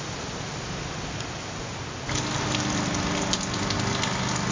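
Steady rain. About two seconds in it gets louder, with many sharp drop ticks close by and the low steady hum of a distant walk-behind lawn mower engine.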